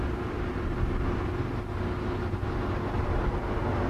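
Steady low background hum with a faint steady tone, without distinct knocks or clicks.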